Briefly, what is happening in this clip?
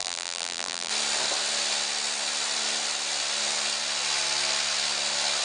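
Electric drill running steadily while boring overhead into a concrete ceiling slab, a continuous motor whine with a grinding hiss.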